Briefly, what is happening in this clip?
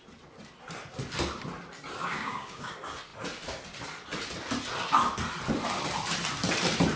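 An Irish Setter and a French bulldog at rough play: dog whines and play noises, with paws scrabbling on a hardwood floor.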